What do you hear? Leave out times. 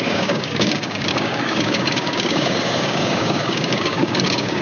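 79 Bike Falcon M electric dirt bike ridden hard over rough ground, heard from a GoPro on the rider: a steady rush of noise with rapid rattling and knocking from the bike as the rear end gets kicked around on a rear shock with its damping set fully stiff.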